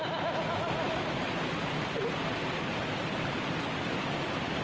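Steady rushing noise of running water, even throughout, with a brief wavering tone in the first second.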